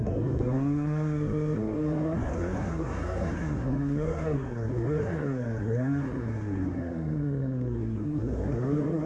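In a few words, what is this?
snowmobile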